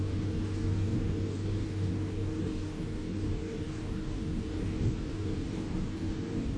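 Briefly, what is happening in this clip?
Isuzu Giga FVZ self-loader truck's diesel engine droning steadily as heard inside the cab while driving.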